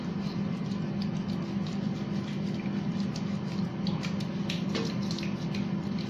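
Hands rubbing foamy face wash over a wet face, with soft wet squishing and patting, over a steady low hum.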